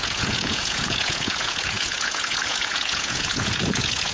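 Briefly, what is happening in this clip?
Steady gushing rush of water: shower greywater running through a suspended split-bamboo irrigation channel.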